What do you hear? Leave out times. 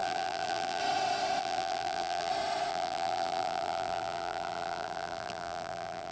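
JetCat PHT3 turbine of a 1:4-scale Eurocopter EC 145 model helicopter in flight: a steady high whine with rotor sound.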